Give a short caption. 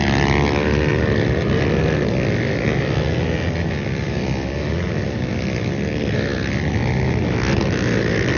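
Many dirt bike engines running at once, revved up and down so their pitches rise and fall over one another.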